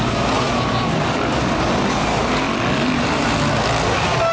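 Motocross bike engines running on a dirt track, several at once, their pitch rising and falling as the riders work the throttle. Near the end a steady high tone comes in.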